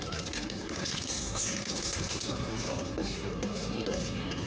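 A spatula scraping fried beef and oil out of a metal pot into a pot of cooked lentils, with clicks of the spatula against the pot rims and a sizzle as the hot oil lands, strongest in the first half.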